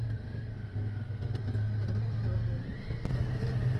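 Motorcycle engine running at a steady drone while being ridden over soft desert sand, with a higher whine that rises a little about three seconds in.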